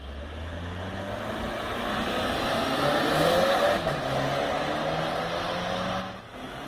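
Turbocharged 2.0-litre four-cylinder of a 2019 Jetta GLI, with a CTS Turbo catted downpipe and stock exhaust, pulling hard under acceleration: the engine note climbs in pitch, drops once about three and a half seconds in as the DSG shifts up, then climbs again.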